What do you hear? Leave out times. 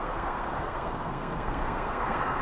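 Wind blowing in gusts that swell and ease, with faint, scattered bird chirps over it.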